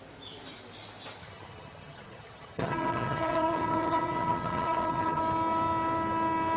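A locomotive sounds its horn in one long, steady single-note blast, starting suddenly about two and a half seconds in after a quiet stretch. It is the signal of a train approaching the station.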